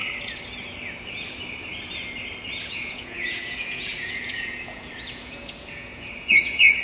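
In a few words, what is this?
birds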